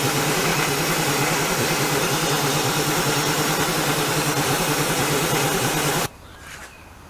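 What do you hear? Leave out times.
A motor runs steadily at an even pitch.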